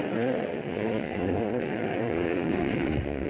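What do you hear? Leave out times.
Motocross bikes racing on a dirt track, several engines revving up and down in overlapping waves as the riders accelerate and change gear.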